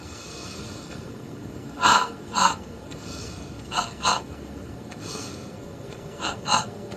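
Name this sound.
breathing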